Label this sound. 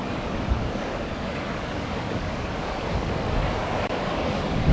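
ocean waves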